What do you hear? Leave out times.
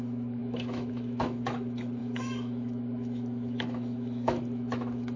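Wooden spoon knocking and scraping now and then against a stainless steel pot of chicken stew as it is stirred, over a steady low hum.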